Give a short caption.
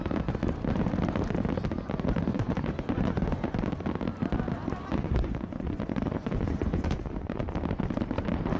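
Aerial firework shells bursting in a dense, rapid barrage.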